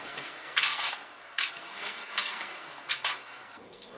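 Steel washers and a rod end being handled and stacked together, giving a handful of light metallic clinks about a second apart.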